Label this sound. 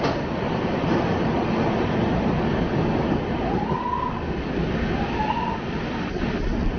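train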